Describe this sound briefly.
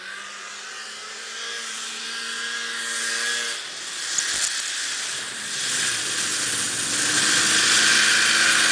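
A 1996 Polaris XCR 440 snowmobile's two-stroke engine revving as the sled approaches, growing steadily louder.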